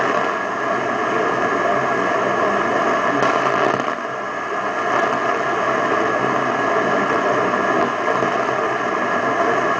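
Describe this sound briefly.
Medium-wave AM radio on 1134 kHz giving steady rushing static with no speech: the station's signal is faded and buried under thunderstorm interference.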